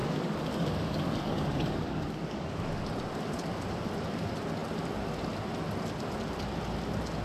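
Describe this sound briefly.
Heavy rain falling steadily on trees and foliage, a continuous hiss.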